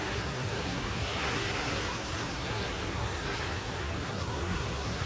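Forest ambience: a steady hum of insects, swelling and easing about one and a half seconds in, with faint short rising bird chirps now and then.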